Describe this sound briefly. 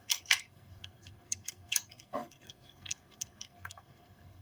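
Plastic parts of a battery-powered toy train clicking, tapping and rattling as they are handled and fitted together, in scattered small clicks.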